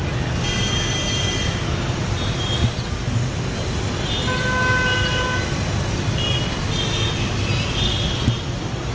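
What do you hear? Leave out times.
City street traffic heard from high above: a steady low rumble, with vehicle horns tooting many times over it in short blasts.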